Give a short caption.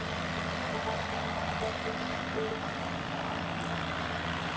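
A large performance robot's machinery running steadily: a dense mechanical noise over a low hum.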